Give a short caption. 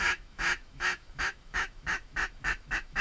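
Duck quacking: a run of about twenty quacks that speed up as they go. A few sharp cracks follow later.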